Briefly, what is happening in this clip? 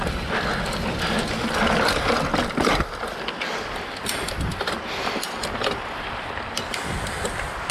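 Specialized Rockhopper mountain bike ridden along a dirt trail: continuous rough tyre-and-rattle noise with a low rumble, broken by frequent sharp knocks and clatters as the bike goes over bumps.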